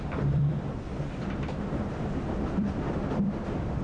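Strong wind buffeting a microphone at the top of a racing yacht's mast: a steady rushing noise with deep rumbling, over the sea below.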